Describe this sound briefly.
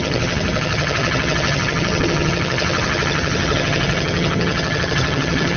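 Small fishing boat's tiller-steered outboard motor running steadily under way, a loud, fast even beat of engine firing.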